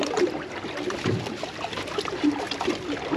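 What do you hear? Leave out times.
Water lapping against a boat hull, with scattered small clicks and knocks.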